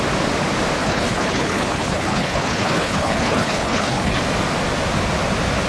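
Ocean surf breaking and washing up over the sand: a steady rush of waves and foam with no separate crashes standing out.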